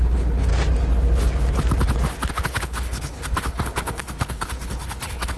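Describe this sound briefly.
Steady low rumble of a commuter train.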